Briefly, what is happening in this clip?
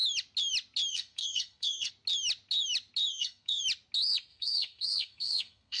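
Long-tailed shrike (cendet) calling.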